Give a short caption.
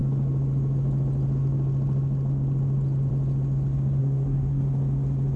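Robinson R44 helicopter heard from inside the cabin: a loud, steady engine and rotor drone.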